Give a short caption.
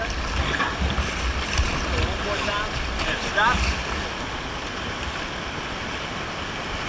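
River water rushing steadily over a rapid.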